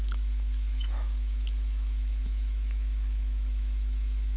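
Steady low electrical hum with faint hiss, broken only by a few faint ticks.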